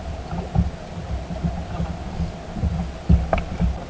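Irregular low thumps and knocks on a small fishing boat's hull and deck, with water slapping against the hull; a sharper, louder knock comes about three and a half seconds in.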